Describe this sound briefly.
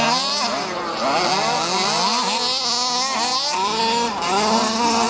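Several 1/5-scale petrol RC cars' small two-stroke engines revving up and down together. Their overlapping pitches rise and fall independently as the cars accelerate and back off.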